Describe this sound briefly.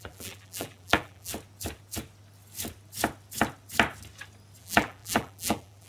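Kitchen knife chopping shredded cabbage on a plastic cutting board.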